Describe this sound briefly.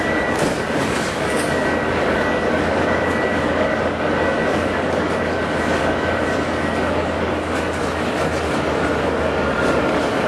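Volvo B9TL double-decker bus's six-cylinder diesel engine running steadily at cruising speed, with tyre and road noise, heard inside the passenger saloon.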